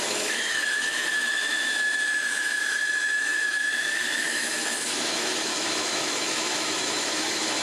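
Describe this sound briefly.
Shopsmith 11-inch bandsaw running with a dust collector.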